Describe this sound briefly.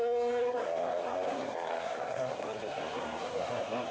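McLaren-Honda Formula 1 car's 1.6-litre turbocharged hybrid V6 running on track.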